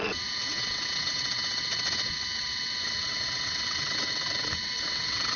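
Small lathe turning POM round stock while a hand hacksaw cuts through it, shown at ten times speed: an even, steady mechanical whine and buzz with no separate strokes.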